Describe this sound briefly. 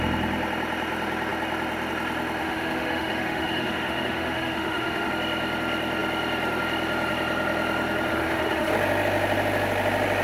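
Engine of a Ditch Witch compact tractor with a backhoe attachment running steadily.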